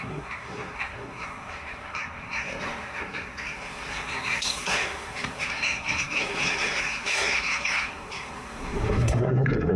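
A large flock of birds calling together, many short overlapping caws and chatter. About eight and a half seconds in, a louder low rumbling noise from underwater takes over.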